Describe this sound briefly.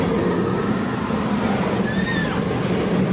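The Smiler roller coaster's machinery and running train making a steady rumble and hum.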